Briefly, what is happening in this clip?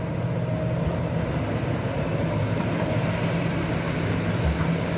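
Kobelco hydraulic excavator's diesel engine running steadily under load while it digs rock and gravel from a river bank.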